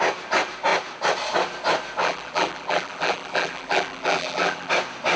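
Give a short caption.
Narrow-gauge NA class steam locomotive 8A working hard up a steep grade with a fully loaded train.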